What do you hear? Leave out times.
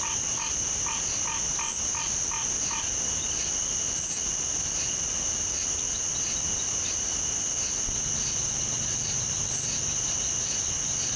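Insect chorus.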